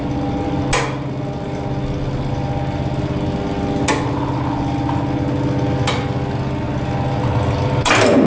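Relay contacts in a 1959 ASEA elevator controller click sharply three times over a steady electrical hum. Near the end comes a loud clack and a whine that falls and then rises, as the elevator machinery switches and moves.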